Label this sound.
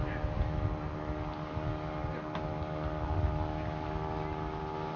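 motor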